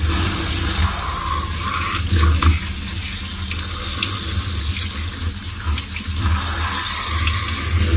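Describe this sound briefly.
Tap water running steadily from a kitchen faucet into a stainless steel sink, splashing over lettuce leaves as they are rubbed clean by hand under the stream.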